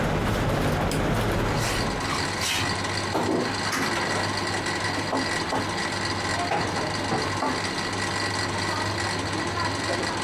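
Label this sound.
wood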